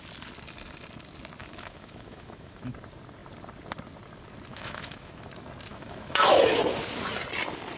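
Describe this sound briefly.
A slotted metal ladle scooping boiled prawns out of a wok of hot liquid over a wood fire: clinks and knocks of the ladle on the iron wok and liquid splashing and draining back.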